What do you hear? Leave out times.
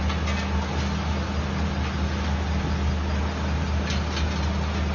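Heavy-mineral zircon processing plant running: a steady low machine hum under a constant broad rushing noise, with no change or break.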